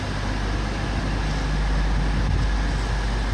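Diesel locomotive engines running, a steady low throb.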